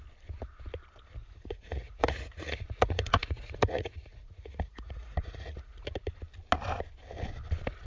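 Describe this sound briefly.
Kayak paddling from an ITIWIT inflatable kayak: an aluminium paddle dipping and splashing in the water, with frequent sharp clicks and knocks, over a low wind rumble on the microphone.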